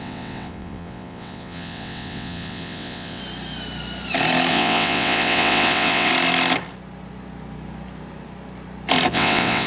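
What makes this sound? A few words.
power drill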